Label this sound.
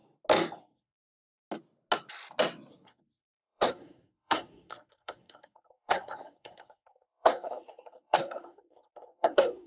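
magnetic balls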